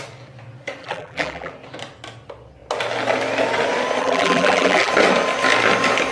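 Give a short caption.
Electric hand mixer: a few clicks and light knocks of the beaters in the bowl.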